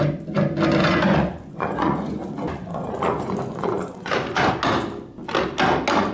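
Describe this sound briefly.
Plastic balls rolling and clattering through a toy plastic block marble run, rattling down chutes and knocking against the pieces with many clicks.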